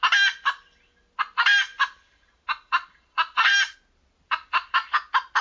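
A gamebird calling in short, loud clucking calls, mostly in pairs and threes, ending with a quick run of about seven calls.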